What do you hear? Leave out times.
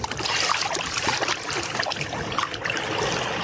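Seawater sloshing and splashing at the side of a small boat as a sailfish is held at the surface, with many small crackling splashes close to the microphone.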